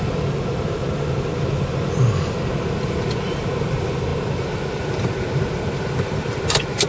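Car cabin noise while driving slowly: a steady low rumble of engine and tyres, with a few sharp clicks near the end.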